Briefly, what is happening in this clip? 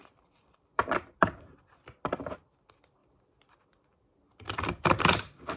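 A tarot deck being shuffled by hand: several bursts of rapid card flicks.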